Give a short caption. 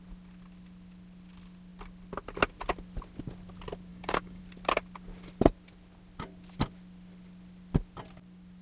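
Scattered clicks, taps and metallic clinks of a nut driver and small hardware being handled on an electric guitar's output jack and control cavity.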